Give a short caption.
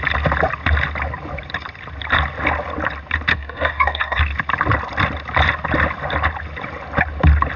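Kayak paddle strokes splashing and water washing against the bow of a whitewater kayak, in an irregular rhythm, with a few louder low thumps.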